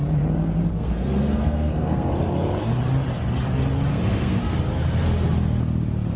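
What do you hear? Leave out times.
Historic GT and sports racing cars, AC Cobras among them, rolling past one after another at low speed, their engines rumbling with the revs rising and falling as the drivers blip the throttle.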